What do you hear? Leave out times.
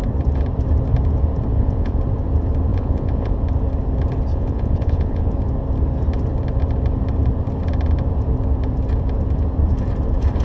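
Steady low drone of a Volvo 670 semi truck's engine and tyres, heard inside the cab while cruising.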